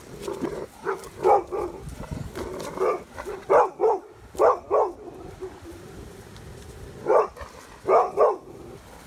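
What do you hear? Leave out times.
A golden retriever barking at another dog.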